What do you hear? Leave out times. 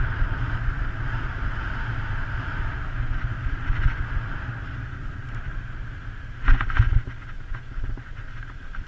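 Wind buffeting the microphone of a camera mounted on a road bicycle descending at speed, a steady low rumble with tyre and road noise.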